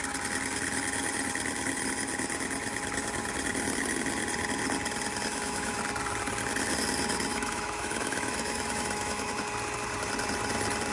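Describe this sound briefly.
Philips electric hand mixer running steadily, its beaters whipping egg whites in a stainless steel bowl.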